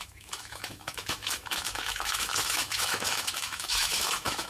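Candy-bar wrapper crinkling and tearing as it is pulled open by hand, in quick irregular crackles.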